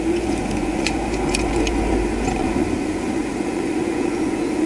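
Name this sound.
background rumble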